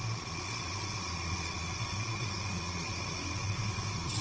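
Steady low machine hum with a few faint steady tones above it, and two quick clicks near the end.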